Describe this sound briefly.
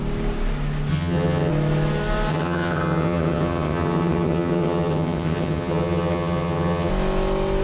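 Toyota GT86's flat-four boxer engine heard from inside the cabin, driven hard on track. Its note climbs repeatedly under acceleration and drops back at gear changes and when slowing for corners.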